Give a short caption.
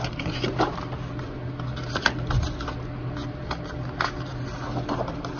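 Sheets of printed paper rustling and being handled, with scattered soft crinkles and taps, over a steady low hum.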